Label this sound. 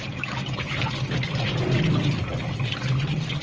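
water tap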